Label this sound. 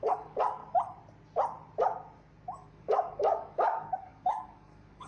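dog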